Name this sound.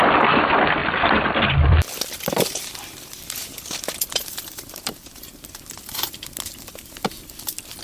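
axe and cleaver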